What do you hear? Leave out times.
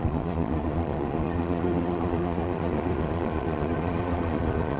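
Tobu 10000 series electric train running at a steady speed, heard on board: a continuous rumble of wheels on rails with a faint steady motor hum.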